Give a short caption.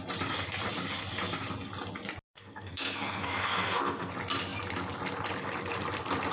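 Steel spatula stirring a thin potato and soya-chunk curry in a metal kadhai: wet sloshing of the gravy in irregular swells, with occasional sharp clinks of the spatula against the pan.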